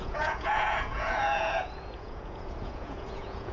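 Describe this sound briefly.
Hmong black-meat roosters crowing.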